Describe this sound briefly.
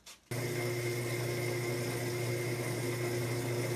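A few faint metal clicks and taps as the centering cone is worked out of the boring machine.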